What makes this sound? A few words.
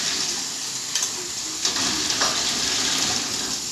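utensils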